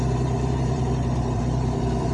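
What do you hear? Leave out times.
Truck diesel engine running steadily, its exhaust escaping loudly through a burst flexible exhaust pipe section, so it sounds nearly straight-piped.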